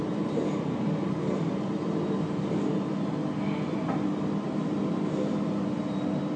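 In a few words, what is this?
hum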